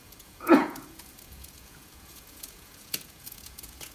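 Chicken yakitori skewers sizzling over charcoal on a grill, with scattered sharp pops and crackles from the fire. A brief, louder sound stands out just under a second in.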